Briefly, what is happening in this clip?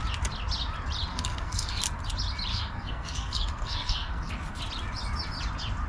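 Small wild birds chirping steadily, a dense run of short high chirps that goes on throughout, over a low steady rumble.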